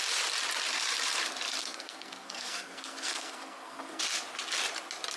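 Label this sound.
paper rustling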